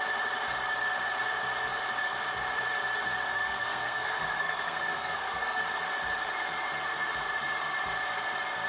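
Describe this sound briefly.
Drill press running steadily with a constant whine, its bit boring into the wooden comb piece of a shotgun stock.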